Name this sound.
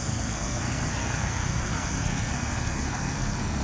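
traffic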